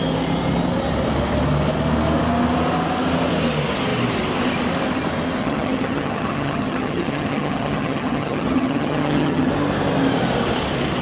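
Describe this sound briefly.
Bus engines running as buses drive through the station, the engine note rising and falling as one pulls away, over traffic noise.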